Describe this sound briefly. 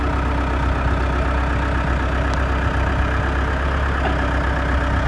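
Caterpillar backhoe loader's turbocharged diesel engine running steadily and faintly.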